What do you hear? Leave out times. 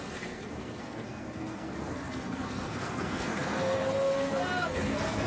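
Vehicles wading through a flooded street: engines running under a steady churn and splash of floodwater pushed aside by their wheels and bodies.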